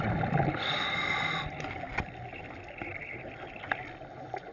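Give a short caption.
A scuba diver breathing through a regulator, heard underwater.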